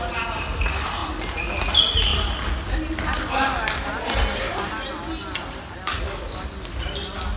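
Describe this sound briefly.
Badminton rackets hitting a shuttlecock in rallies: sharp clicks at irregular intervals, echoing in a large sports hall, with people's voices chattering throughout.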